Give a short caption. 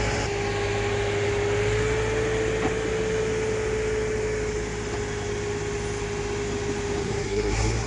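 Massey Ferguson 240 tractor's three-cylinder diesel running steadily at raised revs while its hydraulics lift a loaded tipping trolley, with a steady whine that steps up slightly in pitch a few times.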